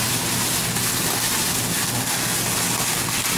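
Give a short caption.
A thin plastic bag rustling and crinkling as dried leuzea (maral root) roots are pulled out of it by hand, with a few sharper crackles along the way.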